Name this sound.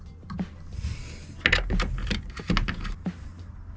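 wiring work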